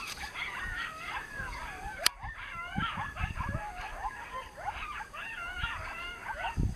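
A pack of coyotes yipping and howling in chorus: many overlapping calls that waver rapidly up and down in pitch. A sharp click comes about two seconds in, and loud low thumps come near the end.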